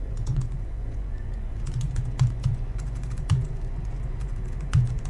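Typing on a computer keyboard: irregular, scattered key clicks with a few sharper strokes, over a steady low hum.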